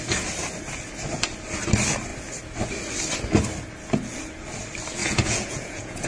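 Hands kneading a large ball of firm bread dough on a countertop: faint, irregular soft pats and thuds as the dough is pressed and pushed, while the salt is being worked into it.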